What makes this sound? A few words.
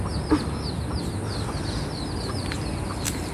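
chicken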